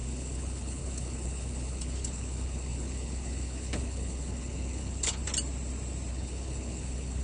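Steady low engine rumble of machinery running, with a few sharp metallic clicks of hand tools on the valve gear, the loudest two just before the middle.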